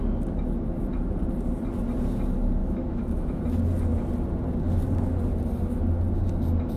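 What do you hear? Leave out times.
Steady low drone of a Scania double-decker coach heard from inside its passenger cabin while it rolls at low speed.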